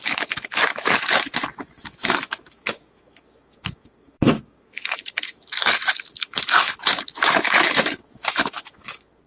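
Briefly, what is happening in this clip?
Foil wrappers of baseball card packs crinkling and tearing as they are ripped open by hand, in three bouts with short pauses between.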